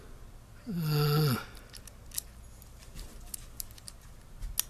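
Metal lock pick working the pins inside a pin-tumbler padlock, making scattered faint little clicks and ticks as he feels for the pins. A brief low hum from the picker about a second in.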